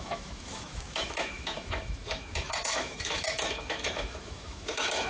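Irregular light metallic clicks and clatters in a few short clusters as a square steel tube is shifted on the base of a chop saw and clamped in its vise.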